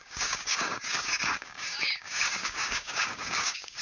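A dog digging into a rabbit burrow: repeated, irregular bursts of scratching soil and snuffling breaths, several a second.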